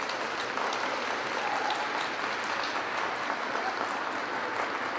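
Audience applauding steadily in an arena at the end of a figure skating program.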